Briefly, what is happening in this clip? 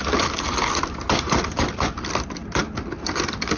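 Packaging being handled and unwrapped.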